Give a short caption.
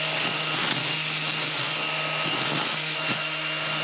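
A rake dragging and spreading wood-chip mulch in short, irregular scraping strokes.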